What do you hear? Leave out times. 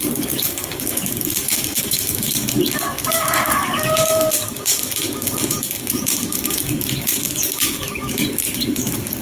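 Wood campfire crackling.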